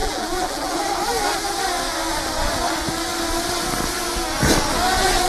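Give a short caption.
Parrot Anafi quadcopter's propellers buzzing as it hovers and descends to land.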